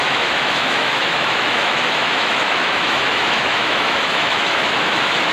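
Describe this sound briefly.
Steady rain falling throughout.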